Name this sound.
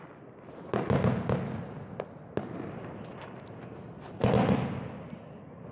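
fireworks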